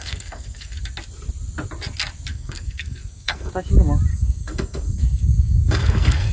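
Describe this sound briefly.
Hammer tapping a steel rod set against the edge of the broken windshield glass in a JCB 3DX backhoe loader's cab frame, chipping the glass out: irregular sharp taps and clicks.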